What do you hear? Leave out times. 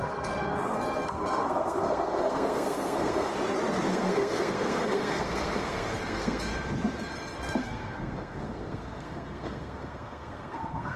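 A level-crossing warning bell rings in rapid, regular strokes. A passenger train comes up and runs over the crossing.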